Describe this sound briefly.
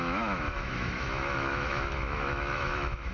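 Motocross bike engine racing on a dirt track, its pitch rising and falling over and over as the throttle is opened and closed and the gears change. Occasional clatter and knocks sound over it.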